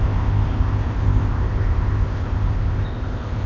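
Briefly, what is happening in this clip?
Street traffic: a steady rumble of passing cars.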